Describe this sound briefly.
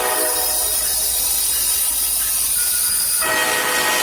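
Norfolk Southern diesel locomotive's air horn sounding for a grade crossing as the train approaches.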